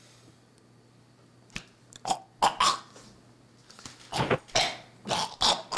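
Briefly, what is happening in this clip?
Stifled laughter held back at close microphones.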